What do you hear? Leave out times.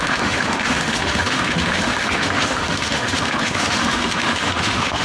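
Crab, squash and green beans in coconut milk bubbling steadily in a wok, the broth reducing as it boils. A wooden spatula stirring the pot makes a few faint knocks here and there.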